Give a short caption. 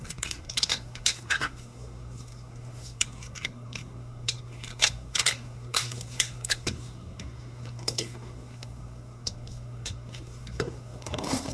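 Small plastic mouse parts and tiny screws clicking and tapping as a disassembled wireless mouse is handled on a silicone mat.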